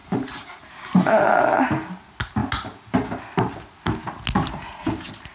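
A short muffled sound about a second in, then a handful of sharp, separate clicks or taps spaced irregularly through the next few seconds.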